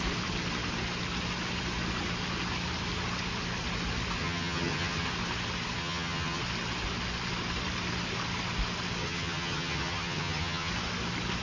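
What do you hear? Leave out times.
Small garden-pond waterfall splashing and trickling steadily over rocks, with a steady low hum underneath.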